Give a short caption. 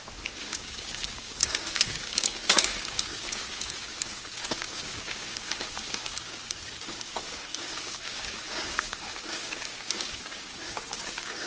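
Mountain bike ridden along a dirt forest trail.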